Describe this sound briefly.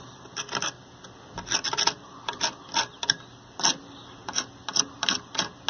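A pointed metal pick scraping flux and solder flakes out from between the solder pads of a circuit board (a CRT neck board).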